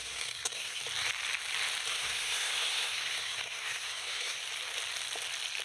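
Tempering of bay leaf, cumin, dried red chilli and ginger paste sizzling in hot mustard oil in a metal kadai, with scattered crackles and pops as it is stirred with a spatula. The sizzle grows louder about a second in.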